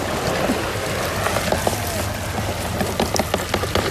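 Small bait fish in a landing net being tipped into a plastic bucket: a few sharp slaps and taps, one alone and then a quick cluster near the end, over the steady wash of the sea.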